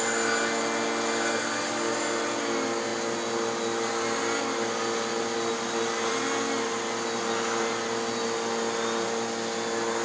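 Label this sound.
vacuum cleaner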